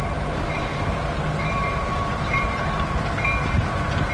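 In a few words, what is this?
locomotive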